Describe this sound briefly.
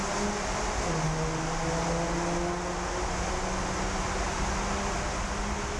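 Audi A4 B9 Allroad with a Revo Stage 2 tune, catless downpipe and custom Vibrant exhaust, accelerating hard at full throttle.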